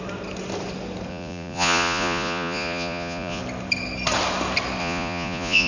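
Badminton rackets striking the shuttlecock in a fast doubles rally: several sharp hits a second or two apart, the hard smashes ringing on in the large hall. Short high squeaks of court shoes on the floor come in between.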